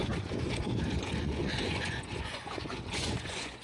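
Wind buffeting the phone's microphone, with rumbling handling noise as the camera is moved and a sharp knock about a third of a second in.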